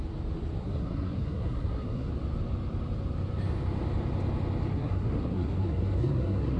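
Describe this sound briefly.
Mercedes-Benz Citaro O530 LE bus's 12-litre OM457hLA inline-six diesel heard from inside the passenger cabin, pulling under load through its ZF Ecolife automatic gearbox.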